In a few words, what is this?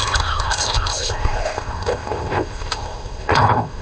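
fishing reel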